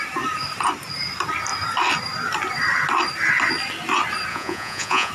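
A crow cawing over and over, about one caw a second.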